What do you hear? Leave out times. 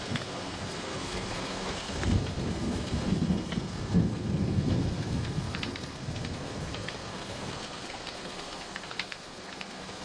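Heavy rain pouring steadily onto leaves and wet pavement in a thunderstorm, with a low rumble of thunder swelling and fading several times.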